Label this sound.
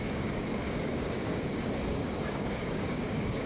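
train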